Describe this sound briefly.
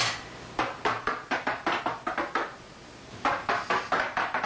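Metal forks and knives rapped on a table in unison by a row of people, sharp taps in a drill rhythm.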